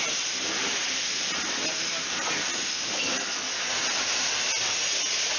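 Bottling line machinery running: a steady hiss of motors, conveyors and air, with faint scattered clicks and one sharper click about four seconds in.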